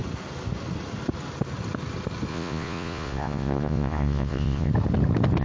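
Wind rushing over the microphone on a moving motorcycle on a gravel road, over a low rumble of the ride, with scattered short clicks. It gets louder about halfway through.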